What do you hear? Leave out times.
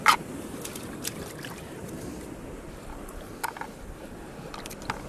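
A few sharp clicks and knocks of a knife and garfish being handled on a plastic chopping board.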